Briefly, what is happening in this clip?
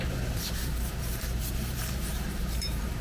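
Steady low hum.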